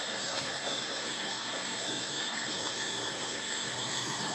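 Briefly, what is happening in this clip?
Steady high-pitched insect drone.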